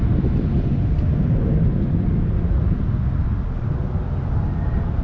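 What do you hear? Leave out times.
Car driving slowly, with engine and road noise.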